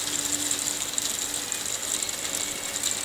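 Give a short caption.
Hail shower.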